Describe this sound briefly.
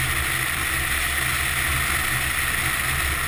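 Wind buffeting and road noise on a GoPro Hero2 mounted outside a moving Infiniti G35.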